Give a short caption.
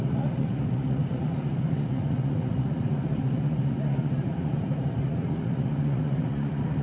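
Steady low drone of an idling engine, with several cars driving past close by.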